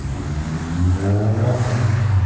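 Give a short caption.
Car engine accelerating hard: a low exhaust rumble.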